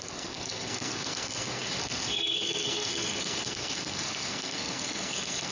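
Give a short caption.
Heavy monsoon rain falling steadily: a continuous hiss with scattered ticks of drops.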